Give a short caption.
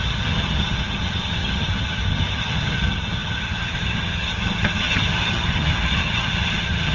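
Motorcycle engine running steadily under way, mixed with the rush of wind past the bike.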